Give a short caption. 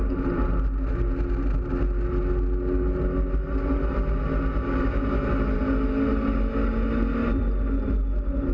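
Mitsubishi Lancer Evolution X race car's turbocharged 2.0-litre four-cylinder engine under hard acceleration, heard from inside the stripped cabin over a constant deep road and cabin rumble. Its pitch climbs and drops back again and again as it pulls through the gears.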